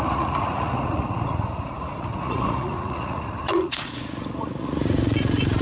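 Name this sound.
motorcycle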